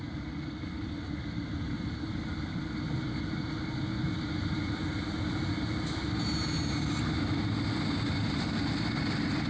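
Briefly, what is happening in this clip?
An ALn 668 diesel railcar approaching, passing close and running away.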